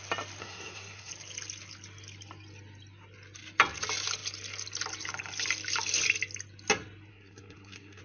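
Potatoes bubbling in simmering sauce, then water and soaked basmati rice poured in from a bowl with a rushing splash from about three and a half seconds in. Two sharp knocks come at the start and end of the pour.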